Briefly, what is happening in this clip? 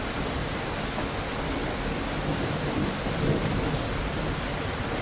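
Steady rain falling and pattering on hard surfaces, an even hiss.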